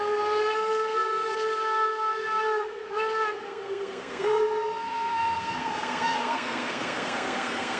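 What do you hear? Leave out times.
Steam locomotive whistle sounding repeated long blasts of two or more notes together, bending slightly in pitch as each blast starts and stops.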